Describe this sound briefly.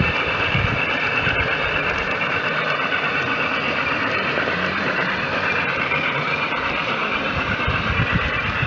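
G scale model diesel locomotives hauling a train of hopper cars along garden track: a steady mechanical running sound that swells.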